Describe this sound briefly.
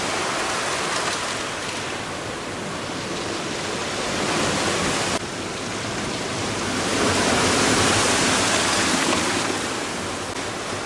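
Storm surf crashing and washing over a rocky shoreline in a steady rush of wave noise, driven by a strong southwesterly (lodos) gale.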